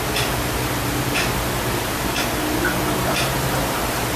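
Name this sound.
clock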